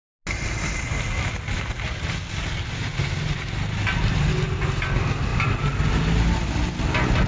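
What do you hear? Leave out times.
Oil sizzling in a large flat wok while a metal spatula scrapes and stir-fries cabbage, bean sprouts and greens.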